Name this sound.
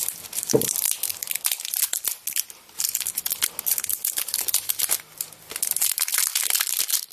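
cellophane wrapper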